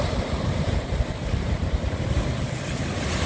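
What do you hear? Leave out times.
Strong wind buffeting the microphone over rough storm surf, with waves crashing and splashing against a stone seawall.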